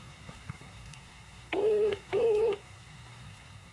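Outgoing-call ringback tone from a smartphone on loudspeaker, in the British double-ring pattern: one pair of short rings about two seconds in, as the call rings waiting to be answered.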